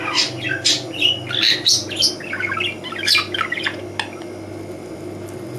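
Budgerigar chattering in a quick run of short, sharp chirps and squawks that stop about three and a half seconds in.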